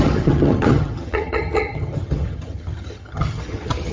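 Cardboard scraping and rustling as a cardboard box is pulled out of a shipping carton, with a few knocks and a brief squeak, loudest at the start and growing quieter.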